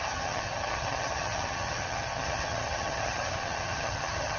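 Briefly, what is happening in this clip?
Hair dryer running steadily.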